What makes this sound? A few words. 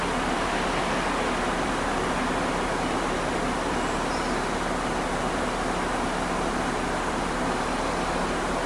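room tone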